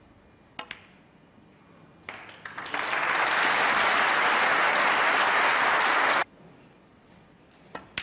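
A sharp click of snooker balls, then audience applause that swells for about a second, holds steady, and cuts off abruptly. Near the end come two quick clicks of cue and ball as the next shot is played.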